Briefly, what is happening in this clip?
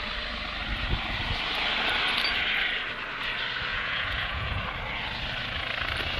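Air ambulance helicopter heard from a distance: a steady rushing drone of rotor and engine.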